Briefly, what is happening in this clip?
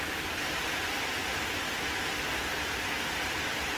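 Automatic gantry car wash machine running steadily over a car: a constant loud mechanical whir with a faint low hum underneath.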